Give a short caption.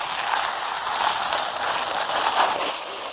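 A sled sliding fast down an icy, snowy slope.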